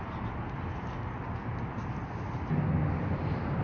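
Steady outdoor background noise, with the low hum of a vehicle engine coming in about three quarters of the way through.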